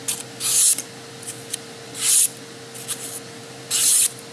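Sharp kitchen knife slicing through a sheet of paper in a sharpness test: short crisp swishes, three main strokes about a second and a half apart with fainter ones between. A faint steady hum underneath.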